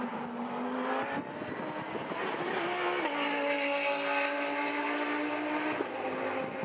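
Audi R8 LMS GT3 race car's V10 engine running hard as the car drives past, holding a steady high note, with an upshift, a step down in pitch, about three seconds in.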